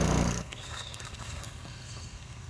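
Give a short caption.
A boat's outboard motor runs steadily and loudly.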